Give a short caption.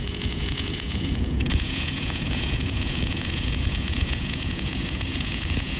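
Shielded metal arc (stick) welding.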